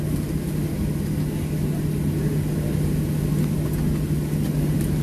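Cabin noise of a Boeing 737-700 taxiing: the engines at low taxi thrust and the cabin air make a steady low drone with a constant hum.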